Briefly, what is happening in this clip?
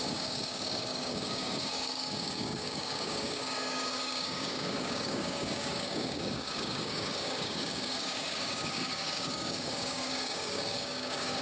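Belt-driven circular saw bench, powered by a steam traction engine, cutting through a log with a steady high rasping hiss over the hum of the running blade and belt.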